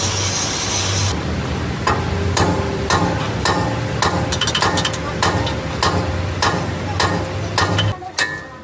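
Sharp metallic clicks, evenly spaced about two a second, from a hand tool being worked on a heavy truck's rear brake assembly. A low steady hum runs underneath and stops about seven and a half seconds in.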